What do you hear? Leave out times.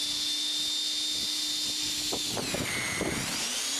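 WEN 5662 13.5-amp electric snow thrower switching on and running with a steady motor whine, its pitch dipping and recovering again and again as the auger bogs down in the snow.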